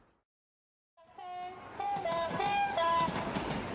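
A locomotive's horn sounding a run of alternating high and low notes over the running noise of the train, coming in suddenly about a second in after a moment of silence.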